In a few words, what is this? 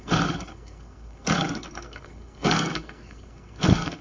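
radial engine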